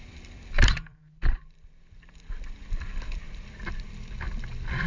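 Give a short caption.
Underwater sound from a freediver's camera.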